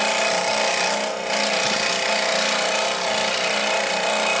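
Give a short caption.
Scroll saw running and cutting through plywood: a steady motor hum under the rasp of the reciprocating blade.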